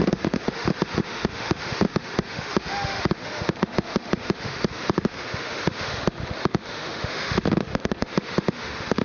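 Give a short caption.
Ground-launched fireworks going off: a steady hiss of burning effects with rapid crackling and popping of many small bursts.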